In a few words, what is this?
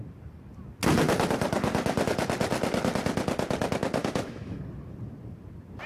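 machine gun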